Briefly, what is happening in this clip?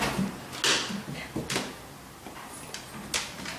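A dog's claws clicking and tapping on a hardwood floor as it walks, in a few irregular taps.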